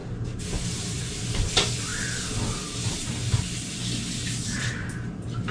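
Water running from a kitchen tap: a steady hiss that starts about half a second in and stops shortly before the end. A sharp clink sounds about one and a half seconds in.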